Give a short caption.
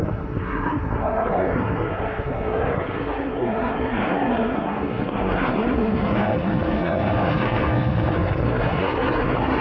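Twin-engine jet airliner climbing out overhead: loud, steady jet engine noise.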